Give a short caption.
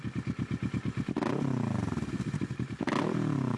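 Kawasaki ER-6n parallel-twin engine through an Arrow slip-on silencer with its dB killer removed, idling and revved with the bike standing still. There are about seven revs.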